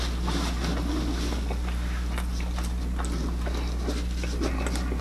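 Close-miked chewing of a mouthful of dessert: small wet clicks and crackles of mouth and food, over a steady low electrical hum.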